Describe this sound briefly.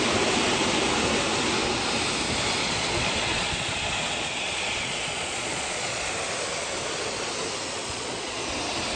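Steam locomotive letting off steam: a loud, steady hiss.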